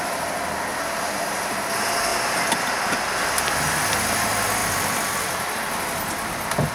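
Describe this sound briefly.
Steady engine and road noise of a car, heard from inside its cabin.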